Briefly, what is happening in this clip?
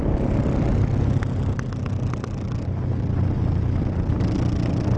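Motorcycle engine running steadily at highway cruising speed, with a rush of wind over it.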